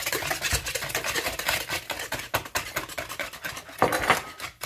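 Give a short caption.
Wire whisk beating eggs, sugar and honey in a plastic bowl.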